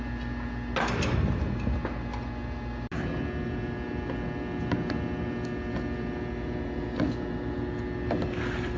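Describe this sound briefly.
Steady electric machine hum whose pitch shifts a couple of times, broken by a few sharp knocks.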